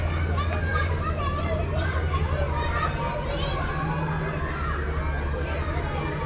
Le Pecq, France - School
Children are playing at school. At the backyard, the big drones of three industrial boats passing by on the Seine river.